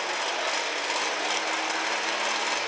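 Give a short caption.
Diesel pickup truck engine running hard at full throttle while pulling a weighted sled: a loud, steady, rasping noise that holds one pitch.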